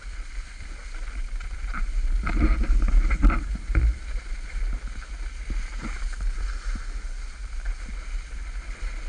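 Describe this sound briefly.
Wind buffeting the microphone of an action camera moving down a ski slope, over the steady scrape and hiss of edges sliding on groomed, packed snow.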